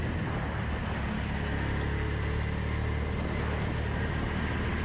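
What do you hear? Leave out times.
Go-kart's small petrol engine running steadily under throttle, its pitch drifting up and down a little with the throttle, heard from the driver's helmet.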